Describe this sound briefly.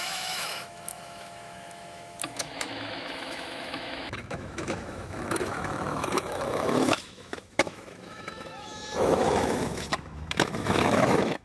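Skateboard wheels rolling on concrete, broken by several sharp clacks of the board popping and landing.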